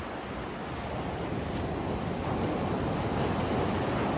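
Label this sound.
surf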